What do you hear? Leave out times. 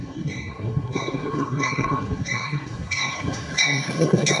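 NJ Transit commuter train with a Comet V cab car leading rolls into the station with its wheels rumbling on the rails.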